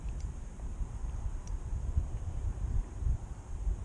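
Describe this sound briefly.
Low, steady rumble of wind buffeting the microphone over open water.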